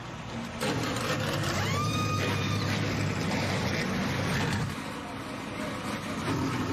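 A NASCAR Truck Series race truck's V8 engine fires up suddenly about half a second in, then runs loud and rumbling. A whine rises and levels off around one and a half seconds in.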